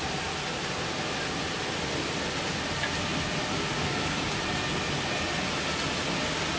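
Heavy thunderstorm rain and storm-gust wind, a steady, even rushing noise.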